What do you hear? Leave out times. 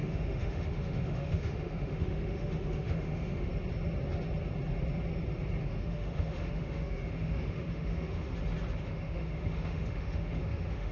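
Passenger train running, heard from inside the carriage: a steady low rumble of the wheels on the track.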